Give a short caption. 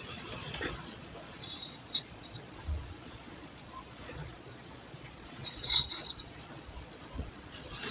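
A cricket trilling without a break: a faint, steady, high-pitched pulsing chirp. A few soft rustles and taps sound over it as pieces of nut are set down on a plate.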